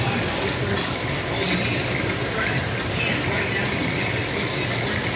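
Aquarium filtration running: steady water flow with a low pump hum from the saltwater display tanks.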